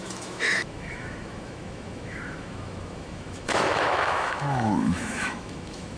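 A homemade cap-gun-powder bomb goes off with one sharp, loud bang about three and a half seconds in, and the bang dies away over a second or so. A brief voice-like cry that falls in pitch follows it.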